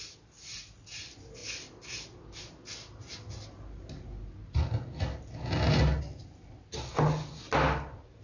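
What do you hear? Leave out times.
A bristle brush dabbing and scrubbing thick black paste onto a small brass vase.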